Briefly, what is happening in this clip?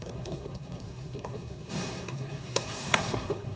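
Scattered light clicks and taps as hands handle an AMD stock CPU cooler.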